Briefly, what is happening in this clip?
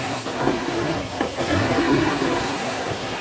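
Carpet-cleaning extraction wand on a vacuum hose, spraying and sucking water from carpet in repeated strokes: a steady rush of suction that swells and eases with each pass, with a few short sharp clicks.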